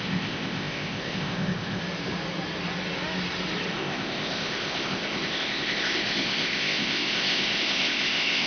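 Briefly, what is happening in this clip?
Locomotive running nearby.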